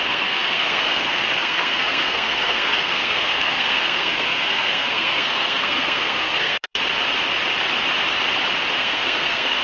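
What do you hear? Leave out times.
Steady, even rushing of river water.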